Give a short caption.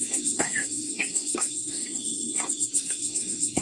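Footsteps on dry pine needles and twigs along a woodland trail, irregular light crackles and rustles, over a steady high-pitched insect chorus with a fast pulse.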